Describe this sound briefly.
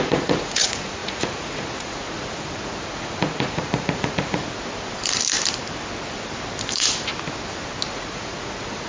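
Paper-craft handling sounds on a cutting mat: scattered light clicks and paper rustles as a glue bottle and a small punched paper label are handled.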